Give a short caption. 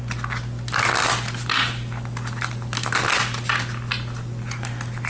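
A deck of round oracle cards being shuffled by hand, in about five short rustling bursts of card sliding against card, with a steady low hum underneath.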